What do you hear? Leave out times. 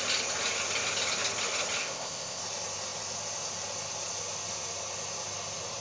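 Portable plastic shredding machine's electric motor running, grinding plastic sacking as it is pushed in with a metal bar.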